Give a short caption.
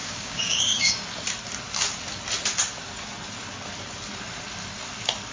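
Diced carrots and green capsicum frying in oil in a pan, a steady sizzle.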